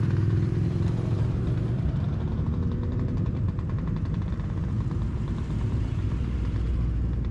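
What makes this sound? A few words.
motorcycle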